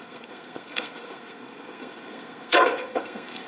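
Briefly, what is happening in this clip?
Hand tools being handled while undoing bolts under a car.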